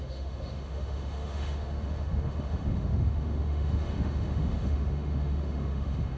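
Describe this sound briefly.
A ride on a scooter.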